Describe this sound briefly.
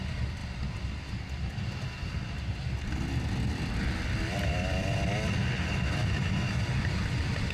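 2014 KTM 250 XC-W two-stroke dirt bike engine, heard from on the bike, revving up and down repeatedly as the rider works the throttle.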